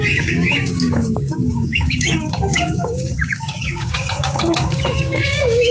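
A flock of Muscovy ducks and a chicken pecking at mash on a stone slab: many quick clicks of bills striking feed and stone, mixed with short clucking calls from the birds.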